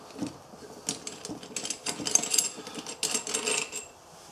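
Small metal parts being handled: light clicks and scrapes of a steel bolt, washers and a steel tube against a welded steel bracket, with a sharper clack near the end.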